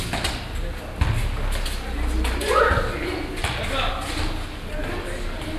Arset Ben Chebi, Marrakesch, Marokko - kids playing in echoing street
kids play soccer in a narrow street, with a flattering echo
(Sony D50, OKM2)